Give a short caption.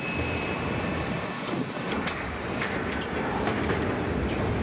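Liebherr 974 demolition excavator tearing at a double-walled steel oil tank: a dense racket of sheet steel grinding, crumpling and clanking under the long-reach attachment, with frequent sharp metal knocks and a thin high squeal that comes and goes, over the machine's steady engine.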